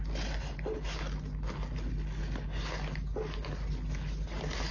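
Folded origami paper rustling and crinkling in faint, scattered crackles as paper units are pushed and slotted together into a modular kusudama ball.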